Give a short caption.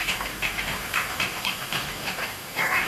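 Light ticking and rustling from handling a small plastic pump-spray bottle of strawberries-and-cream body spritzer.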